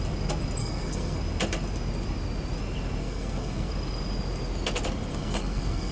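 1/12-scale radio-controlled Caterpillar 973B track loader model driving over loose soil: a steady high electric-motor whine with scattered clicks and clinks from its running gear and tracks.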